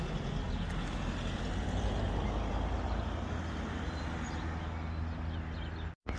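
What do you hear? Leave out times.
Steady low hum of a car engine running, under general outdoor noise.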